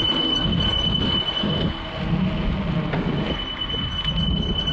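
Bicycle rolling along an asphalt path, heard from the bike: an uneven rumble of tyre noise and wind on the microphone, with a thin, steady high whine that drops out for a second or so midway.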